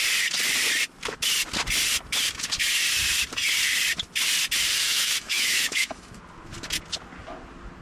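Compressed-air primer spray gun hissing in about ten short bursts, a fraction of a second to a second each, as a first light coat of primer goes onto metal stiffener tips. The spraying stops about six seconds in, followed by a few faint clicks.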